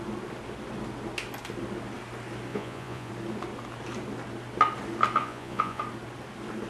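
Dishwasher running with a steady low hum. A light click comes about one and a half seconds in, and a few short metallic clinks and ticks come around five to six seconds in.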